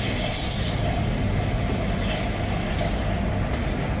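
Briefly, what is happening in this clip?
Nuova Simonelli espresso machine's steam wand hissing into a steel pitcher of milk.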